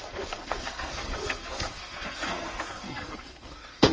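Blackboard eraser rubbing chalk off a blackboard, a dense swishing noise of quick, irregular strokes.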